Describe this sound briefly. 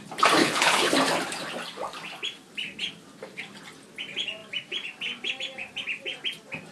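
Four-week-old ducklings peeping in quick runs of short high calls while they paddle in a bathtub.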